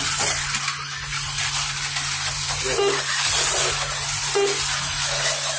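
HO-scale slot cars running on the track: a steady, hissing whir of the small electric motors and pickup shoes on the rails, with a low steady hum underneath and a few short louder blips.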